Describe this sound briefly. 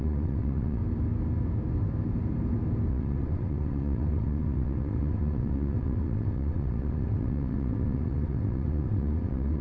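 Airbus A320 turbofan engines at takeoff power, heard from inside the cabin over the wing during the initial climb after liftoff: a steady, loud rumble with a constant hum of engine tones running through it.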